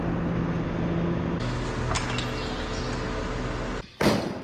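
A steady drone with a few held tones that shifts lower about one and a half seconds in, then a sharp metallic clink near the end as a cardboard box of steel plough pins is put down.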